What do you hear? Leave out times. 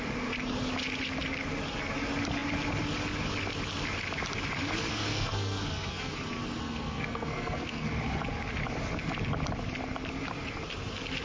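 Porsche flat-six engine heard from inside the cabin, pulling under load, its note climbing through the revs and dropping back several times as the driver lifts and changes gear. Wind and road noise run under it.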